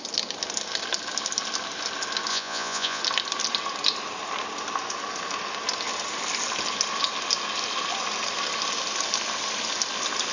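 Skinless pheasant breasts sizzling in hot butter and olive oil as they are laid into the pan piece by piece: a steady frying hiss with constant crackling and spitting.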